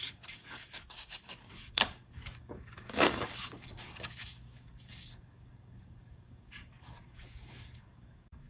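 Paper handling on a lined notepad: rustles and light taps, with a sharp tap about two seconds in and a longer ripping swish a second later as a written sheet is torn off the pad.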